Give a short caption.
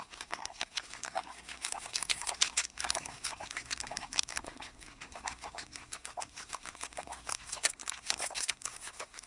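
Two guinea pigs chewing crisp lettuce right at the microphone, heard as rapid, irregular crunching clicks.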